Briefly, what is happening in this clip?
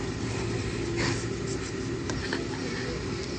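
A steady low engine hum.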